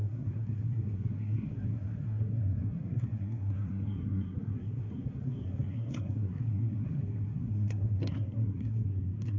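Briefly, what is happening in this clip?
A steady low rumble with a few light clicks over it.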